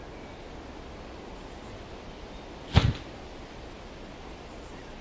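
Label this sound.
fight impacts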